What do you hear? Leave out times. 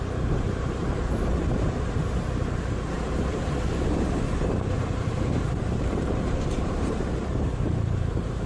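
Wind buffeting the microphone over the steady low rumble of a motorcycle engine and road traffic during a ride.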